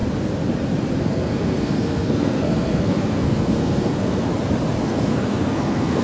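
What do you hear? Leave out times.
Steady rush of surf breaking on a sandy beach.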